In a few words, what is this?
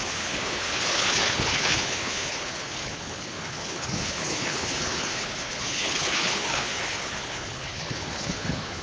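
waves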